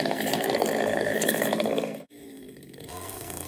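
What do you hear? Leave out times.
Small petrol engine of a power tool running fast and steady. After a break it runs again, its pitch dipping and rising briefly.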